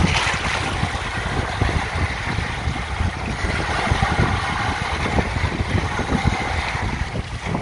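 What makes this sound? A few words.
sea waves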